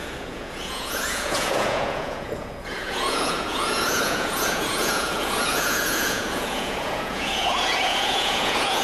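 Small, high-revving racing engines whining around the track, their pitch rising and falling as they pass, with a louder, higher pass near the end.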